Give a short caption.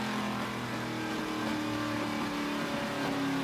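Dodge Charger NASCAR-style stock car's V8 heard from inside the cabin at racing speed. Its pitch climbs slowly over long stretches and drops back several times, with a few short sharp knocks along the way.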